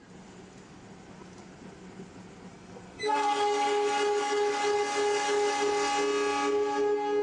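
A quieter steady rumble, then a GE CC206 diesel-electric locomotive sounds its horn from about three seconds in: one long, loud multi-note chord, held past the end.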